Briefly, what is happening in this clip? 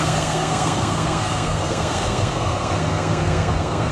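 Airbus A340-300's four CFM56 turbofan engines at taxi power: a steady jet rush with a high whine as the airliner taxis past.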